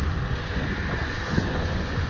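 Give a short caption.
Wind buffeting the camera microphone on a moving electric scooter, a steady low rumble with no clear engine note.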